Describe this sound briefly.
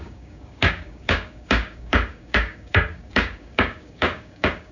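Kitchen knife chopping down through a block of tofu onto a plastic cutting board.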